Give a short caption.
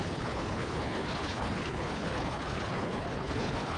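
Loud, steady rush of air noise throughout.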